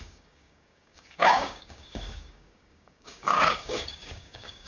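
Small puppy barking twice in short bursts, about one and a half seconds in and again about two seconds later, with low bumps from its movement between them.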